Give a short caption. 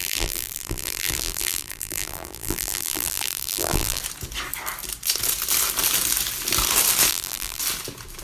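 Plastic wrapping on a product box crinkling and crackling in irregular bursts as hands handle and pull at it.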